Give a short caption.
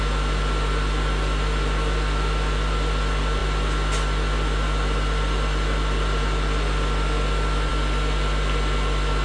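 Steady mechanical hum, deep and unchanging, with a constant thin high whine above it.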